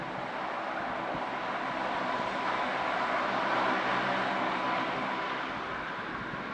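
Lockheed P-3 Orion's four Allison T56 turboprop engines at takeoff power during the takeoff roll: a steady propeller drone with a high whine, growing louder toward the middle and easing a little near the end.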